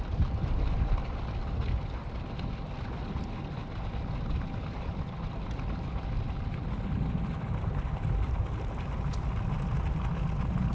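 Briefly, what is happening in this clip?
Outdoor ambience.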